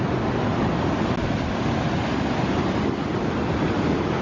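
Loud, steady rushing of a river running high in flood, whitewater pouring over rapids.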